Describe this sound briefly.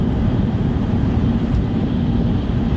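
Steady running noise of an E5 series Shinkansen heard from inside the passenger cabin.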